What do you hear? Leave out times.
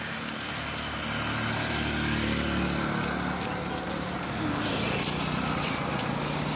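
Street sound of a group run.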